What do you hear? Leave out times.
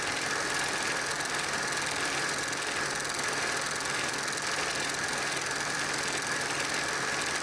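8mm film projector running: a steady mechanical whirr with a faint, even pulse, under a hiss.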